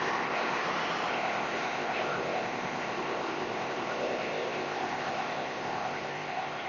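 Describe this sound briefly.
A Taiwan Railways electric multiple-unit commuter train passes close by on the tracks.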